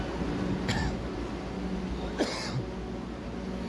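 Steady low hum of a metro train standing at the platform, with two short sharp sounds about one and two and a half seconds in, the second louder.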